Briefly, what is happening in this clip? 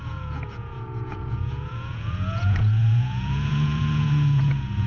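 Electric motor and propeller of an Apprentice S radio-controlled trainer plane, heard from a camera on board, running with its pitch rising and falling as the throttle changes.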